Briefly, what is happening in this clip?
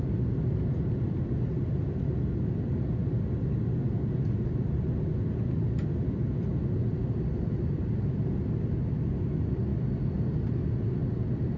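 Steady low roar inside the cabin of a Boeing 787-8 Dreamliner in flight: its GEnx engines and the rush of air past the fuselage, even and unchanging throughout.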